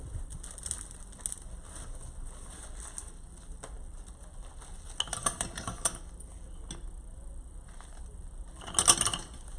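Artificial flowers and greenery rustling and crackling as their stems are handled and worked into a floral arrangement, with a few small clicks and a louder crackle about eight and a half seconds in, over steady background noise.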